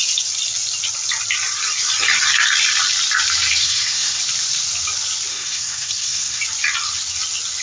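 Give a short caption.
Eggplant slices sizzling steadily as they deep-fry in hot oil in a metal kadai.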